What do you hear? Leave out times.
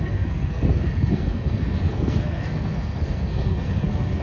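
Freight train rolling past, a steady rumble of wheels on the rails.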